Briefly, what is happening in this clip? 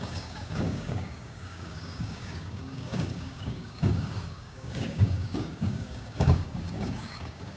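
Radio-controlled off-road buggies racing: small motors whining and wavering in pitch.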